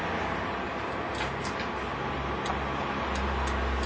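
Steady city street ambience with traffic noise; a low vehicle rumble swells near the end, and a few light clicks sound in the middle.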